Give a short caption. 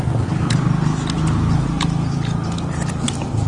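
A person chewing food close to the microphone, eating tandoori roti and chicken, with scattered small mouth clicks over a low steady hum.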